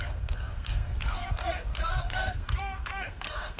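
Short, repeated shouted calls from people around the cage, fairly quiet, over a low arena rumble, with sharp clicks or slaps scattered between them.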